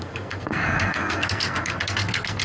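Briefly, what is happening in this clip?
Computer keyboard typing.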